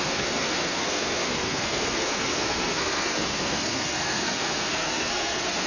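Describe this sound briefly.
Water pouring over a dam's spillway and crashing onto rocks below: a steady rushing.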